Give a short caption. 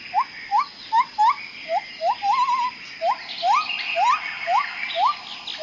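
Birds chirping outdoors, with a steady high whine underneath.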